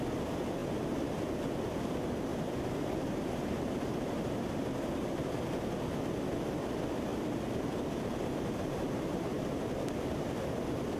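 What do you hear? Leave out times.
Steady engine and airflow noise of a Lockheed C-130 Hercules and its four turboprop engines in cruise flight, heard from aboard the aircraft, a constant low drone with no change in pitch or level.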